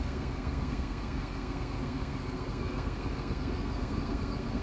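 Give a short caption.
MAN A20 Lion's City Ü bus engine idling steadily with the bus at a standstill, heard from inside the passenger cabin.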